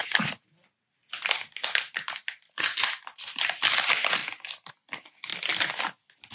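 Plastic packaging sleeve crinkling by hand in several short bursts with brief pauses between them, as a phone case is taken out of it.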